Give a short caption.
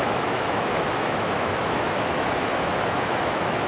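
Steady, even rushing noise, unchanging, with no distinct calls or clicks.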